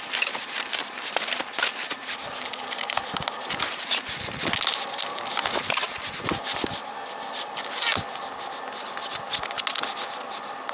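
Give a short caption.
Crinkling paper and light clicks and taps as glass mosaic tile sheets are handled and laid onto a tile backer board.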